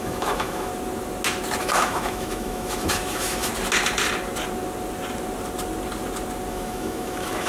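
Molded-fibre takeout clamshell boxes being handled on a table: scattered clicks, taps and light rustles as lids are opened and food is set down. The sharpest click comes about one and a half seconds in, with a small cluster of taps near the middle and one more near the end.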